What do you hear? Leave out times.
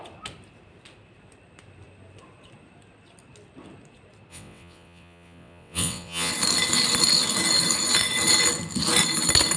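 Sticky slime worked by hand, giving a few short clicks.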